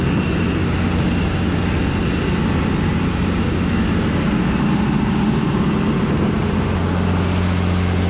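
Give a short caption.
John Deere 3350 tractor's diesel engine running steadily under load while it pulls and drives a Zmaj 222 corn picker.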